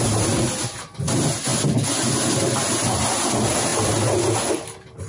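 Rustling and scraping as cardboard boxes and stored items are shifted on an overhead storage shelf. The noise is loud and continuous, dips briefly about half a second in, and stops near the end.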